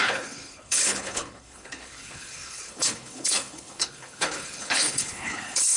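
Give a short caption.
Claw hammer striking a steel rod to bend a slight curve into it: a run of irregular metal-on-metal blows, some with a short ring.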